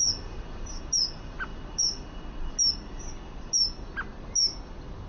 A walnut tree, Katesgrove, Reading, Reading, UK - Sparrow in the Walnut tree
This year there are many sparrows nesting in the roof and in the garden. Their insistent call has really defined the texture of this spring and summer, a constant sonic presence in the garden. They especially like to sing in a nearby walnut tree but also in the tree which is next to this in the neighbouring garden. I strapped my recorder into the tree one fine afternoon to document these special sounds. You can also hear the red kites and the crows that live in our neighbourhood. I really love these sounds as a kind of foreground for the background sounds of where we live - the vague and omnipresent traffic bass; the deep blurry presence of planes in the sky; and the soughing of the wind through all the close together suburban gardens... you can hear blackbirds too. Sorry it's a bit peaky in places... the sparrow got quite close to the recorder I think. Maybe he wants to be a rockstar of aporee.
12 May 2015